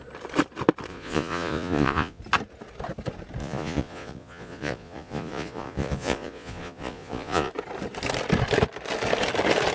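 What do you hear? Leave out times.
A cardboard Lego box being opened by hand: irregular clicks, scrapes and tearing of the cardboard.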